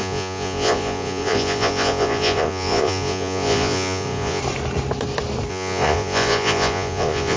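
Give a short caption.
Screwdriver working the screws out of a plastic steering column cover: irregular sharp clicks and scrapes of the metal tip on the screw heads and plastic trim, over a faint steady hum.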